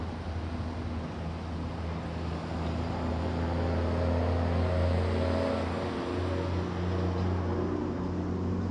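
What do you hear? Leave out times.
Road traffic passing on the street below: a steady rush of cars.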